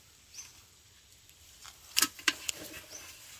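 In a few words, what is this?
metal pot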